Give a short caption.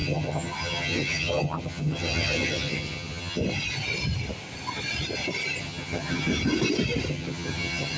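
Passenger coaches rolling past at speed: a steady wheel-on-rail rumble.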